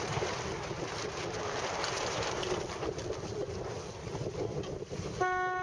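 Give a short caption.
Strong wind buffeting the microphone over choppy water.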